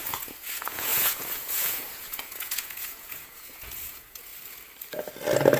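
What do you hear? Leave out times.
Thin bamboo strips rustling and clicking as gloved hands bend and thread them into a woven round pot trivet.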